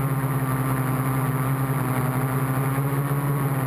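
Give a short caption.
Gaui 500X quadcopter's brushless motors and propellers in flight, heard close from its onboard camera.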